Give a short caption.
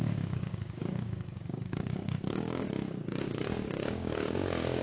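Small motorcycle engine running and revving.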